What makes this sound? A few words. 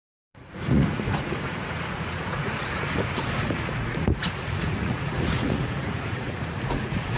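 rain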